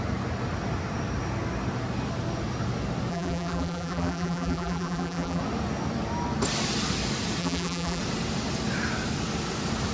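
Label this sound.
machine shop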